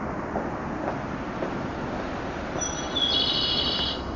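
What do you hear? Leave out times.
Recorded bird-chirp guidance sound from a Japanese station platform speaker, looping.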